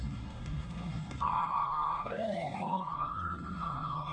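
Vehicle siren sounding over a low traffic rumble: a short steady horn-like tone, then a wail that rises for about a second and slowly falls.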